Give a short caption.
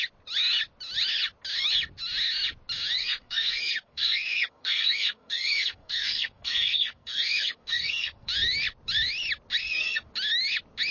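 Hunter squeaking against the back of his hand, a mouth call that imitates a small animal in distress to lure a fox.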